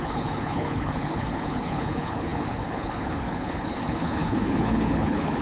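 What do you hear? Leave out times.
A heavy response truck's diesel engine and slow-moving trams on the rails.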